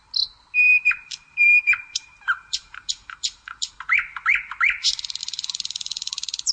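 Nightingale singing one long, varied phrase. It opens with a few high whistled notes and a held whistle, moves into a string of sharp, separate notes, and ends with a fast buzzy trill that stops about a second before the end.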